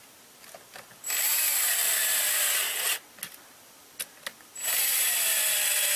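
Cordless drill-driver driving the case screws home in two runs of about two seconds each, its motor whine rising and then falling. A few light clicks between the runs.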